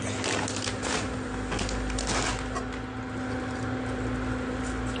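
Plastic snack packet crinkling and rattling as aloo bhujia is shaken out of it into a pan, a cluster of crackles in the first half, then quieter scraping of a steel spoon stirring the pan, over a steady low hum.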